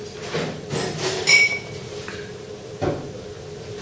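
Background clatter of crockery and glassware: a few knocks, a sharp ringing clink about one and a half seconds in, and a dull knock near the end, over a steady low hum.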